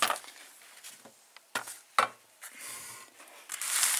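Metal engine parts, the gearbox shafts and an aluminium crankcase half, being handled with gloved hands: a few light clicks and knocks, the sharpest just after two seconds in, then a short rubbing scrape near the end.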